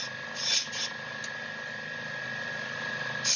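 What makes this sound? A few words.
wood lathe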